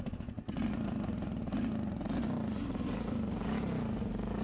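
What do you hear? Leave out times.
The kick-started 250cc engine of a home-built racing lawn tractor is running and revving unevenly.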